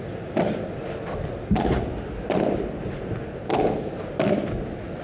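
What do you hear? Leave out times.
Padel rally.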